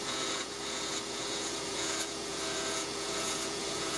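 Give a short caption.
Delta wood lathe running with a steady motor hum while a tool works against the spinning wood pen blank, giving an uneven scraping noise.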